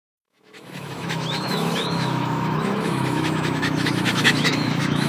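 A Shiba Inu panting, fading in about half a second in, with two pairs of short high chirps and a steady low hum behind.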